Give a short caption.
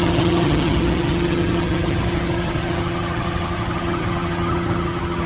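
Can-Am Defender's V-twin engine idling steadily.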